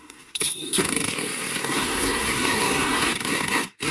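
Power drill/driver running under load as it screws a threaded hex-drive insert nut into plywood, starting about half a second in with a brief whine and running steadily until it stops just before the end.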